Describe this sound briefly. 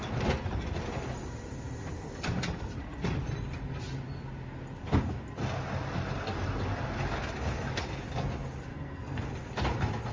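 Diesel Peterbilt 520 refuse truck with an Amrep automated side-loader running while the arm lifts and dumps wheeled carts, with repeated bangs as the carts are emptied into the hopper.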